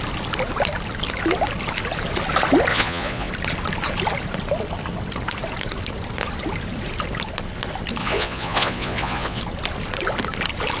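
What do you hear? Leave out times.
Log fire burning, with a steady soft hiss of flame under frequent irregular sharp crackles and pops of the burning wood.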